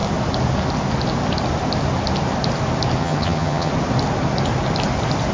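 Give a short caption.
A cat eating soft tofu from a saucer.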